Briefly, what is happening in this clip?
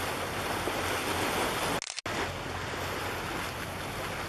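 Sea waves washing and splashing among concrete breakwater tetrapods, with wind buffeting the microphone.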